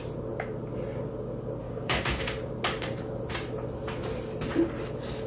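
Sharp clicks and taps of things being handled, with a quick rattle of several clicks about one and a half seconds in and a few single taps after, over a steady low hum.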